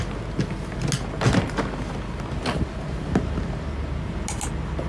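Scattered knocks and light clicks of a hard-shell suitcase being handled, with two sharp clicks in quick succession a little under four and a half seconds in. Near the end the sound changes to a steady background hum.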